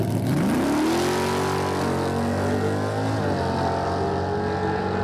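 Drag cars' engines accelerating hard down the strip. The pitch climbs steeply about half a second in, then holds high, with a brief drop near three and a half seconds in, like a gear change.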